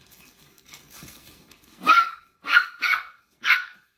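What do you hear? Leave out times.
Eight-week-old mini goldendoodle puppies at play.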